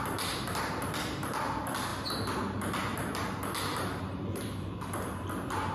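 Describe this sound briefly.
Table tennis rallies: the ball clicking quickly back and forth off the rubber bats and the table.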